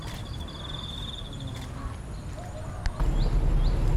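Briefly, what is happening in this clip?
Insects trilling in short bursts with occasional footsteps on a dirt path.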